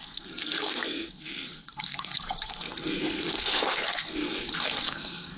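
River water sloshing and trickling, stirred by a person wading and reaching down into it, with scattered small splashes.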